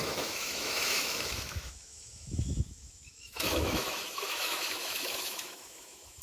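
A person jumping into a deep, swift canal: a sudden heavy splash about three and a half seconds in, then churning water that fades out. There is a rush of noise and a low thump before it.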